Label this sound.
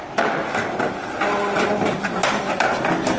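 skateboard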